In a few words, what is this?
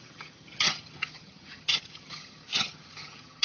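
trowel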